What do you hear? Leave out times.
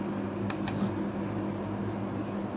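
A pot of fish pepper soup simmering over a steady low hum, with a few light clicks of a spoon against the steel pot.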